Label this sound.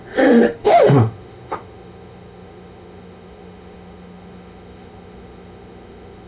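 throat clearing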